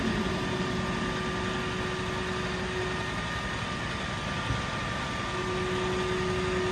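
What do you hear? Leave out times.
Fire engines' engines running at the scene, a steady mechanical drone.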